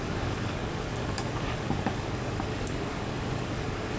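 A handful of faint, sparse clicks from a computer mouse and keyboard, a few per second at most, over low room hiss.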